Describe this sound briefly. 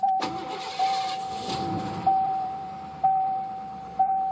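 Keys rattling at the ignition.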